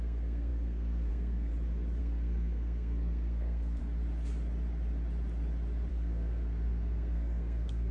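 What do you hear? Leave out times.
Steady low mechanical hum made of several held tones, unchanging in level, with a few faint soft ticks over it.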